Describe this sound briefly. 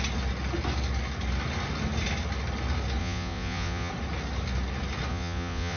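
Schwinn air-resistance fan exercise bike being pedaled: the fan wheel whirs steadily.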